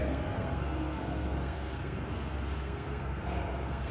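A steady low rumble of background noise, with faint voices in the background.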